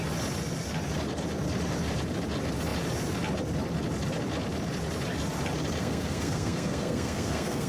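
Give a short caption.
Steam locomotive 434.2186 moving slowly over the tracks and points, heard from its own cab: running gear and wheel-on-rail noise under a steady hiss of steam.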